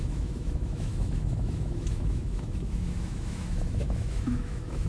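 Steady low rumble of a car driving over a rough, unpaved road, heard from inside the cabin, with a few faint clicks and rattles.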